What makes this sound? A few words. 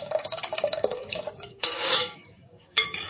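spoon stirring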